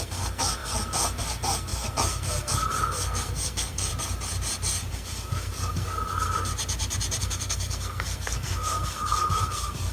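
Pencil scratching on toned tan sketch paper in quick, short, back-and-forth shading strokes, about four or five a second, pressed hard to lay down dark tone. Faint.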